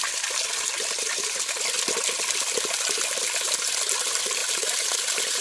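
A small trickle of water falling off a mossy rock ledge and splashing into a shallow pool: a steady trickling hiss dotted with many small splashes.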